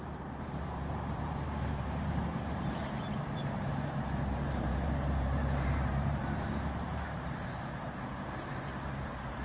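Low engine rumble of a passing road vehicle, swelling to its loudest about five seconds in and then fading.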